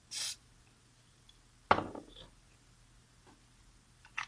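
A short hiss from an aerosol can of glue accelerator sprayed onto a freshly glued plastic miniature, then a sharp knock about two seconds in, and a couple of faint clicks near the end.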